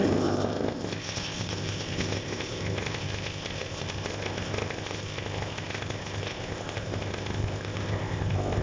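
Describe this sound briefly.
Engine of a Gauge 1 model Ruston Hornsby locomotive running steadily as it travels along the track, with a low hum and a fast, even ticking beat.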